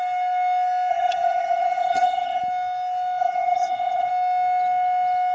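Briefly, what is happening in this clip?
A siren winds up.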